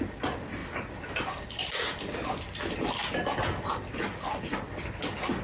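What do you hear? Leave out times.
Close-miked eating sounds: a man chewing mouthfuls of rice and crispy fried milkfish.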